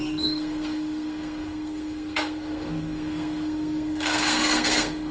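Lift car running with a steady hum under a faint rumble, a sharp click about two seconds in, and a short rush of noise near the end.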